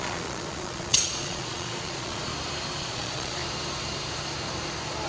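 Car-wash foam brushes spinning on their electric drives, giving a steady mechanical running noise with a low hum. One sharp click about a second in.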